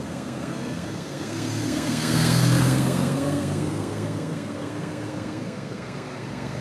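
Motorcycle passing close by: its engine hum and road noise swell to a peak about two and a half seconds in, then fade. Near the end, more motorcycles are heard approaching.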